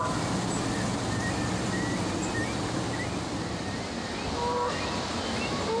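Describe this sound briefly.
Canada geese honking.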